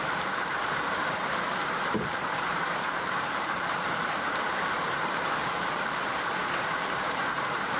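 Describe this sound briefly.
Heavy rain pouring onto a swimming pond, mixed with the steady running of a pond vacuum's suction pump.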